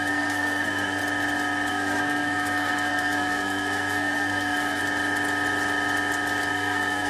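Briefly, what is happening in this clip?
Seawater flake ice machine running: a steady hum with several held whining tones, and faint light ticks as ice flakes drop onto the pile below.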